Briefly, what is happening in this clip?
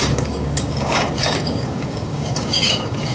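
Scattered light metallic clicks and clinks of small engine parts, a pushrod and its tube hardware, being handled by hand, a few with a brief high ring.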